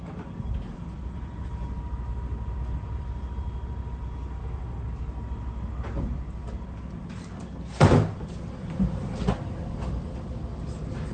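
The toilet door of a Class 810 diesel railbus shutting with one sharp bang about eight seconds in, followed by two lighter knocks. Underneath is the steady low rumble of the railbus running.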